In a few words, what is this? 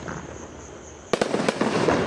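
firework cake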